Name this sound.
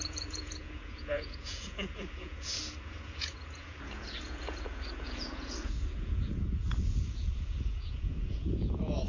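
wind noise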